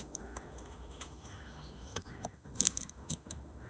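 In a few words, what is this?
blackbird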